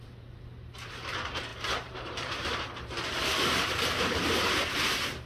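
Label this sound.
packing material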